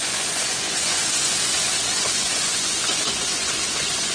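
Small whole stream fish frying in hot oil in a metal wok: a steady sizzling hiss, with a few light clicks near the middle.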